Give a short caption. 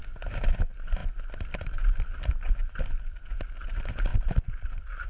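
Mountain bike descending a dirt trail: wind buffeting the action camera's microphone and tyres rumbling over the ground, with frequent knocks and rattles from the bike as it hits bumps.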